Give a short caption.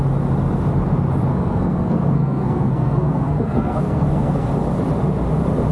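Car engine and road noise while driving.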